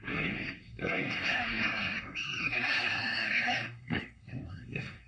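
Several domestic pigs grunting and snuffling in their pen, with two longer, pitched calls about one and a half and three seconds in.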